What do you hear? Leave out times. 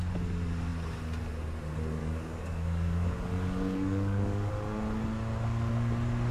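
Mini Cooper S R53's supercharged 1.6-litre four-cylinder engine, heard from inside the cabin while driving.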